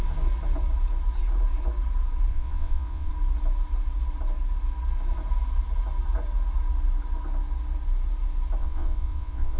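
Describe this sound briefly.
Low, steady rumble from a Jeep Wrangler driving slowly away along a dirt off-road track, with a thin steady tone running through it.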